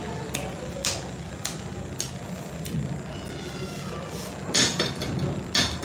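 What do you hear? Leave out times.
A dozen or so sharp clicks and taps at irregular intervals over a low steady hum.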